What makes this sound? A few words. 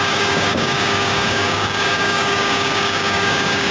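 room noise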